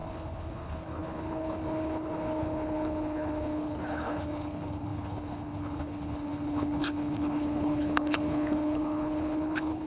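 Rimfire 80 brushless electric motor and propeller of an RC Waco biplane droning steadily in flight, one even tone that swells a little about three-quarters of the way through. A few sharp clicks come in the last few seconds.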